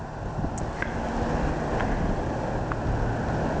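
Wind rumbling on the microphone, with a car engine running steadily underneath.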